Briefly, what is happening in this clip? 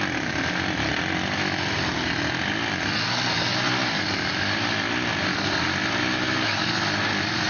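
Two 70cc motorcycle engines revving hard under load as the bikes pull against each other on a rope, engine speed swelling and dropping again and again, with a rear tyre spinning in the dirt.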